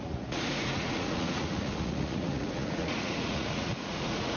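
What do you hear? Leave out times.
Ocean surf breaking and washing up the sand at the shoreline, with wind on the microphone.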